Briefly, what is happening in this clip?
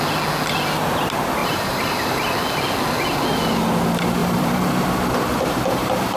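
Outdoor ambience: faint, short bird chirps now and then over a steady low hum.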